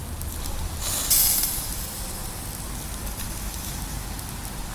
Utena, Lithuania, shashlyk baking
evening in the yard...shashlyk baking..dog
18 July 2012, 20:10